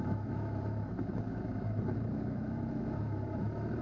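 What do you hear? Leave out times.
Motorcycle engine running on a gravel road, heard from on board, its pitch rising and falling with the throttle, over a steady rush of road and wind noise.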